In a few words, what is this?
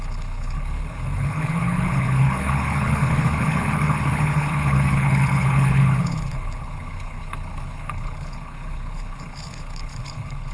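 vehicle engine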